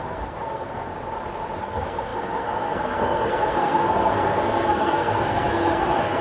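Street tram passing close by: a steady electric whine over rolling noise that swells about two and a half seconds in, holds, and fades near the end.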